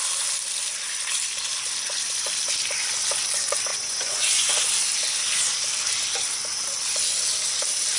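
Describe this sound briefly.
Green chili sambal and squid sizzling in a hot frying pan on a portable butane stove.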